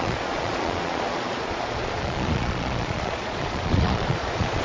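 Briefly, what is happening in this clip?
Outdoor rushing noise of wind and sea surf.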